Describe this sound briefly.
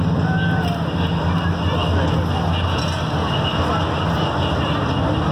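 Steady motor drone of fairground ride machinery, a constant low hum, with people's voices faint in the background.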